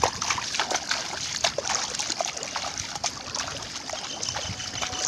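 Shallow water sloshing and splashing around legs wading through it, with irregular small splashes.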